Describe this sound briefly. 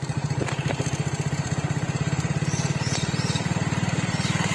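Small vehicle engine running steadily while driving along a road, heard from on board.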